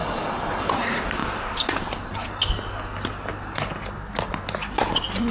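Tennis ball bounced on a hard court: sharp, short knocks, a few scattered ones and then three evenly spaced about half a second apart in the second half, as a player bounces the ball before serving.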